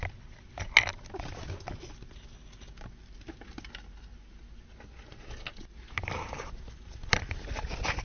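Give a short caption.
Two pet rats eating and moving about on a miniature table, with a patter of small clicks and scratches from their feet and claws and crackly bursts from handling and chewing food.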